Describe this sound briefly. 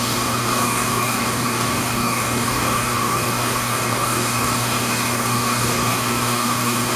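Wood lathe running steadily with a pen mandrel and sugar maple blanks spinning, a shop towel held against the turning wood. A steady motor hum with a higher whine that wavers slightly.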